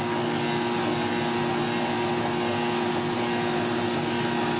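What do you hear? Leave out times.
Quick back-and-forth strokes of sandpaper rubbing on the steel body of a toy truck cab.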